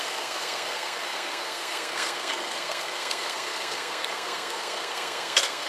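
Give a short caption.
A steady rushing noise at a building fire, with a few short sharp cracks.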